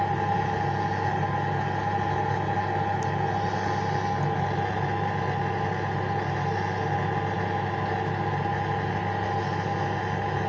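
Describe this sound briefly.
A steady, unchanging machine hum with a constant pitch that neither rises nor falls.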